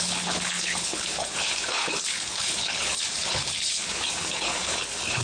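Close-miked eating of grilled chicken: wet chewing, lip-smacking and crackly mouth clicks in a dense, irregular run.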